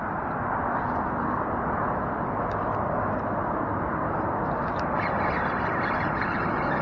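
Steady road traffic noise: an even wash of sound with no single vehicle standing out.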